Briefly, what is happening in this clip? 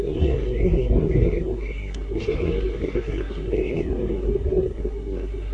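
Many short, high bird chirps.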